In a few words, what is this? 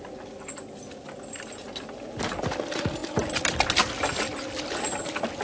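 horse and cart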